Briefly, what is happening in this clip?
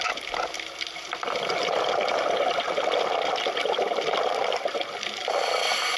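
Scuba diver breathing, heard underwater through a regulator.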